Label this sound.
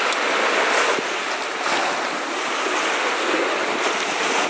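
waves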